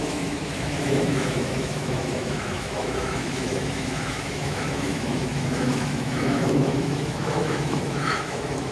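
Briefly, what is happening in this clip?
Steady rush and splash of moving water in a garden koi pond.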